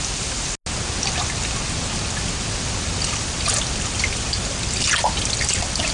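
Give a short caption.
Raccoons wading and dabbling in shallow stream water.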